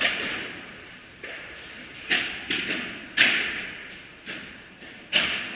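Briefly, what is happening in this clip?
Padel rally.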